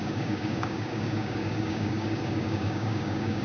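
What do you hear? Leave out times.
A steady low mechanical hum, with a few faint light taps as a ball of wet flour dough is dabbed onto a nonstick frying pan to lay down a thin wrapper.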